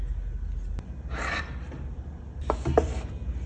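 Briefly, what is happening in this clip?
Wooden blocks and a wooden template being handled and set down on a wooden board.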